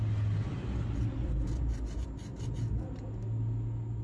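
A metal hand tool scraping and rubbing along the edge of a phone's frame, in a run of short scratchy strokes, over a steady low hum.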